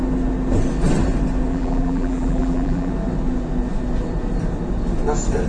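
Isuzu Novociti Life city bus heard from inside the cabin while driving: a steady engine drone and road rumble, with a brief rattle about half a second in.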